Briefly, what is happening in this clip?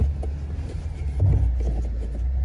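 Cabin air filter being handled in its plastic housing behind the glovebox: several short plastic knocks and scrapes with the filter rustling, over a low steady hum.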